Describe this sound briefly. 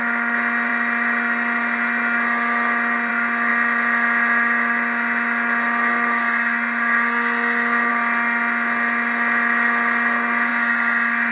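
Motor and propeller of a radio-controlled model airplane running at steady cruise, heard from a camera mounted on the plane.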